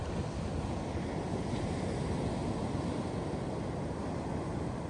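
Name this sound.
ocean waves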